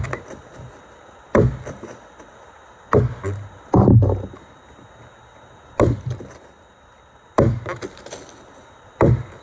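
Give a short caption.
Tuatahi camp axe on a beech racing handle chopping into a redgum log.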